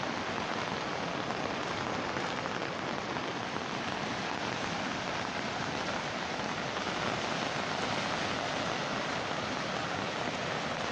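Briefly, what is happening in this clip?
Swollen, muddy river in flood rushing past in a steady, even roar of water.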